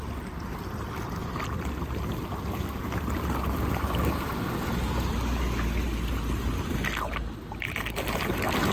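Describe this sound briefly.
Floodwater gurgling and swirling down a cleared storm drain grate in a whirlpool, the pooled street water draining freely now that the clog is gone.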